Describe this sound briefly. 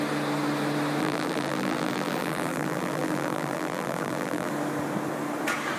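Supercharged 5.0-litre V8 of an FPV GS idling steadily, heard close up from the open engine bay.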